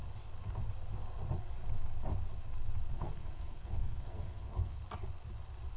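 Low, uneven rumble on a kayak-mounted camera from water moving against the hull and the boat, with a few light knocks from gear being handled in the kayak.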